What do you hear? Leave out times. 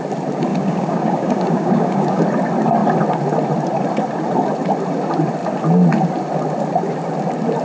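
Underwater ambience picked up by a camera in its housing.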